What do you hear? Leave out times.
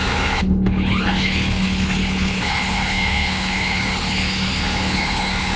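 Handheld circular saw running and cutting through boards with a steady motor whine.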